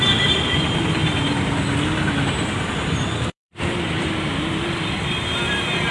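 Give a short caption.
Steady city road traffic, with short vehicle horn toots now and then.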